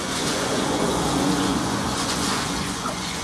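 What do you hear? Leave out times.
Garden hose pistol-grip spray nozzle spraying water over bay leaves in a plastic crate above a tub of water, with a thin steady whistle.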